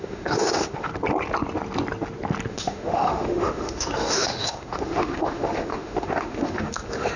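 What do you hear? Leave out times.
Close-miked eating of cheese-topped spicy buldak noodles: steady wet chewing and mouth clicks, broken by several louder slurps of the long cheesy noodle strands.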